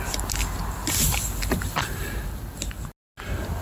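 Phone being handled as its camera is flipped round to face the user: scattered clicks and faint rustling. The sound cuts out completely for a moment just after three seconds, as the recording switches cameras.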